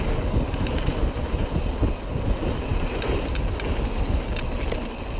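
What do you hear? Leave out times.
Mountain bike riding fast down a rough gravel trail, heard from a handlebar-mounted camera: wind buffeting the microphone and tyres rumbling over the dirt, with many sharp clicks and rattles from the bike over bumps.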